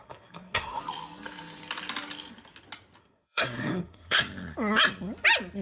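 Dogs barking and yipping, a quick run of about seven loud, pitched calls that bend up and down, starting suddenly a little past halfway. Before that, only a few quieter knocks and clicks.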